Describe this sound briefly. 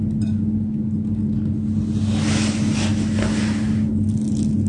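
Steady low hum.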